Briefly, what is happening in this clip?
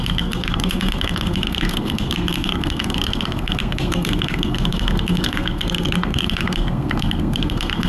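Continuous fast typing on a Neo65 mechanical keyboard with hand-lubed Bsun Aniya switches, a carbon-fibre plate, mid foam in the case and GMK Grand Prix keycaps: a dense, rapid run of keystroke clacks.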